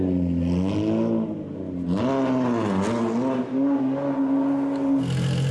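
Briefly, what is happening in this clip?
Apollo Intensa Emozione's naturally aspirated V12 revving in a series of short clips.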